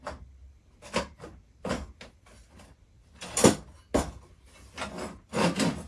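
Laser-cut steel frame parts of a miniature locomotive kit knocking and clanking against each other and the workbench as they are fitted together by hand. It is a series of irregular sharp knocks, the loudest about three and a half seconds in.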